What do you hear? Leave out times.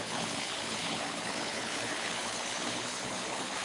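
Propeller plane's engine running: a steady, loud drone with a rushing noise.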